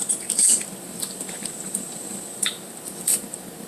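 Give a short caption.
Close-up eating sounds: irregular sharp clicks and smacks of eating a blue crab seafood boil, with a metal spoon against the glass bowl.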